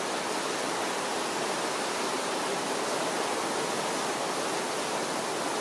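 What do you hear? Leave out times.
Artificial indoor rain from the Rain Room's ceiling grid of nozzles, falling in a dense sheet onto the floor: a steady, even hiss of water.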